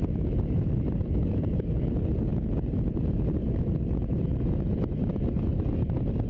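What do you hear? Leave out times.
Mazda MX-5 roadster driven fast with the top down: a loud, steady rush of wind buffeting the microphone over the car's engine and tyre noise.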